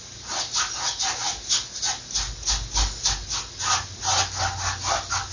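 Paintbrush rubbing white acrylic across a stretched canvas in quick left-and-right strokes, about three a second, starting just under half a second in; faint.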